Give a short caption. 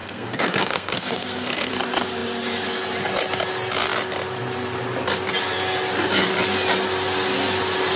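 A woodworking power tool running steadily, with scattered sharp clicks and rubbing from work on the piece.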